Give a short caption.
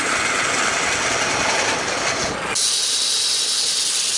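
A long-handled turning tool scraping into a large wood blank spinning on a lathe: a continuous rough, hissing cut whose pitch shifts, changing abruptly several times.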